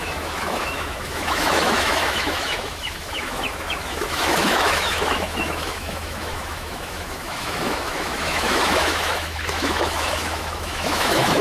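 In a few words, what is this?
water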